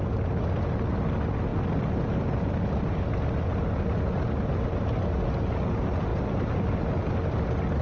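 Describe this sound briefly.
Airwolf powered parachute's engine and pusher propeller running steadily in cruising flight, a loud, unchanging drone with one held tone.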